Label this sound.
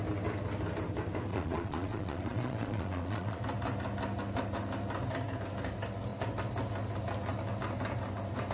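meat grinder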